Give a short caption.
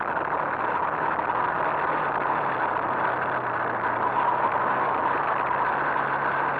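Two-stroke moped engine running steadily while riding along a dirt track, its pitch holding fairly even with only small changes in speed.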